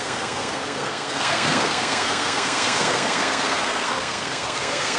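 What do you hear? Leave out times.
Small sea waves washing in over shallow water at the shoreline, close to the microphone: a steady fizzing wash that swells and eases.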